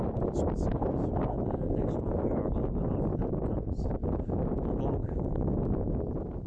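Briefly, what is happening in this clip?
Wind buffeting a phone's microphone on an exposed mountain ridge: a loud, steady low rumble of wind noise with scattered small clicks.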